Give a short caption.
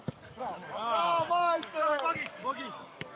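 Footballers shouting calls to one another across the pitch, in loud voices that overlap.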